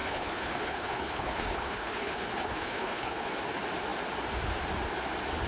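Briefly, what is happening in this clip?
Shallow, rocky mountain stream rushing steadily over stones: an even, continuous hiss and splash of fast water.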